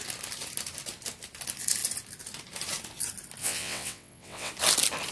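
Thin plastic crinkling and crackling in irregular bursts as it is handled, dropping out briefly a little past four seconds in.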